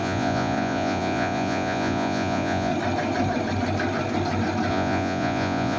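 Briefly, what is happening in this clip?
Steady hum of a small electric motor, even in level, with a fast fine rattle in it.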